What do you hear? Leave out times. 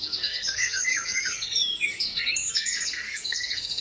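Several songbirds chirping and singing together.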